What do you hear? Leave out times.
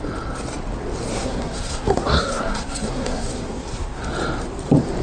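Lightly frozen white cheese (twaróg) rasped across a flat handheld stainless grater in repeated scratchy strokes.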